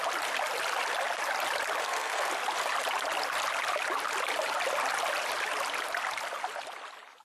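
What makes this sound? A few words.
noise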